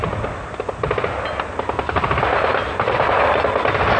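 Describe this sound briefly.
Machine-gun fire from tanks on a gunnery range.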